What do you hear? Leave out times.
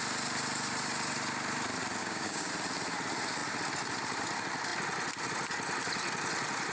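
Engine-driven sugarcane juice crusher running steadily, its belt and large flywheel turning the rollers.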